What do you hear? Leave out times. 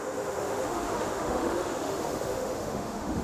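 Distant drone of two EMD F40PH diesel locomotives (two-stroke V16 engines) as the train approaches slowly.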